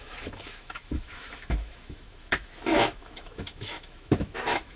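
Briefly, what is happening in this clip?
Small craft tools and supplies being handled while someone looks for a pin: a scattering of soft knocks and clicks with two short rustles.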